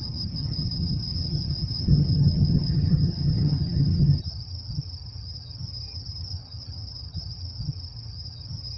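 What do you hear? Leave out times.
Crickets chirping in a steady, high-pitched pulsing trill throughout.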